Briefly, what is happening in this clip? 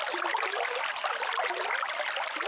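Saltwater aquarium water circulating: a steady trickling, bubbling hiss with many small crackles.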